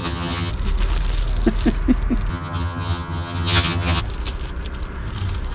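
Crinkling and rustling of a tea bag's wrapper being torn open by hand, in scattered crisp crackles, over a steady low rumble. A few short, faint voice-like sounds come about two seconds in.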